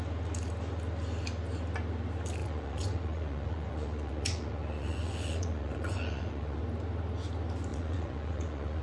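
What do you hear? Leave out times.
Eating by hand: fingers mixing rice and curry on a metal plate, and chewing, heard as short soft clicks and squishes scattered throughout. A steady low hum runs underneath and is the loudest thing.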